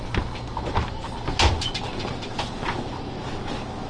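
A few light clicks and knocks, with one loud thump a little under one and a half seconds in, over a steady low hum.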